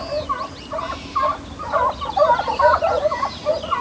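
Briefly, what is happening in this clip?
A pack of American foxhounds baying far off, many calls overlapping continuously: the hounds giving tongue as they run a hare's scent.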